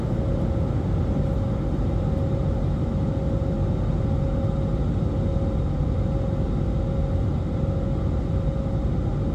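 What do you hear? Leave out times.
Steady in-flight cabin noise of an Airbus A320neo heard from a seat over the wing: a low rumble of engine and airflow with a steady hum on top, shortly after takeoff.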